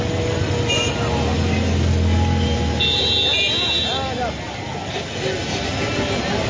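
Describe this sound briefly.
Busy street traffic on a wet road.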